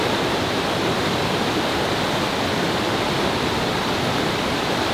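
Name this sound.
river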